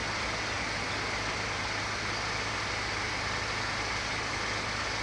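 Steady mechanical running noise with a constant low hum underneath, unchanging in level.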